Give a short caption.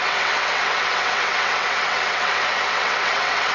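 Tractor engine running steadily at road speed, with its exhaust stack close by, its pitch holding even throughout.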